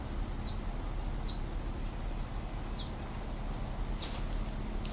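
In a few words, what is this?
bird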